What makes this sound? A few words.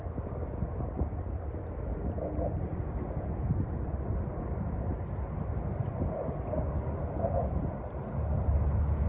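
wind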